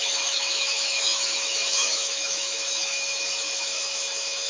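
Axminster Trade AT406SS scroll saw running, its spiral blade cutting through a wooden panel, with the dust extraction under the table running too: a steady mechanical hum and hiss.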